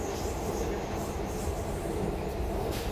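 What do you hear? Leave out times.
Baltiets 81-725/726/727 metro train running, heard from inside the car: steady rumble and rail noise with a whine that slowly rises in pitch through most of the stretch.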